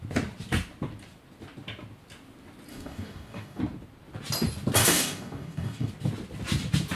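Irregular rustling, taps and scrabbling of British Shorthair kittens playing with a string-and-feather wand toy, with one louder rustling rush about four and a half seconds in.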